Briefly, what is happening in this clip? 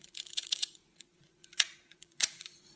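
Nikon FM2n film SLR being handled as its lens is turned and film is loaded: scattered sharp mechanical clicks and snaps.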